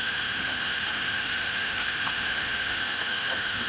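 Thin stream of water from a kitchen faucet running steadily into a stainless steel sink.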